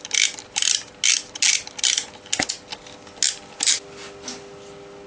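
Hand socket ratchet clicking in quick back-and-forth strokes on a bolt, about two to three strokes a second, stopping about three and a half seconds in.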